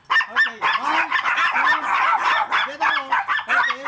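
Several small dogs, chihuahuas among them, yapping excitedly in rapid overlapping barks and yips, worked up over a tennis ball held up for them to chase.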